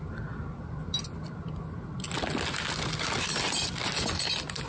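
Costume jewelry clinking and jangling inside a plastic zip-top bag, with the bag rustling as it is handled. It starts about two seconds in after a single small click.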